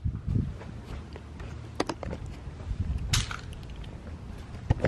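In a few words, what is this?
door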